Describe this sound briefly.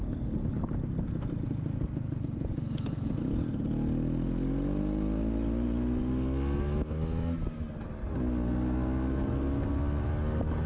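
Vespa PX80 scooter's two-stroke engine, fitted with a DR136 Krüger cylinder kit, running while riding, under heavy wind buffeting on the microphone.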